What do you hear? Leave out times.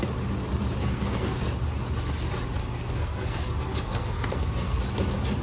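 A steady low engine rumble with scattered light clicks and taps.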